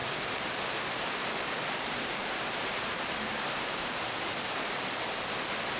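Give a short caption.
Heavy thunderstorm downpour with a steady, even hiss of falling water.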